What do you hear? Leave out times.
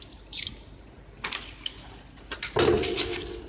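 A parcel being unpacked by hand: packing tape cut and torn, the box opened and handled, and plastic bubble wrap crinkling and rustling. The sound comes as an irregular run of sharp crackles and knocks.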